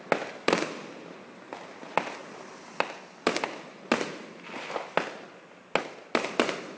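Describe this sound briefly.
Aerial fireworks going off: a long, irregular run of sharp bangs, often two or three in quick succession, each dying away quickly.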